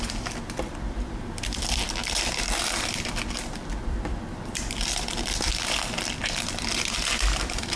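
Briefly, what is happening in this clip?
Foil wrappers of baseball card packs crinkling and tearing as packs are opened, with cards rustling as they are handled, in irregular bursts with short pauses between.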